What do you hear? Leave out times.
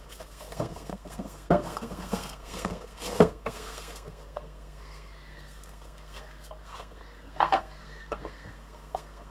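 Cardboard packaging being handled as an appliance is pulled from its box: scraping and rustling with scattered sharp knocks.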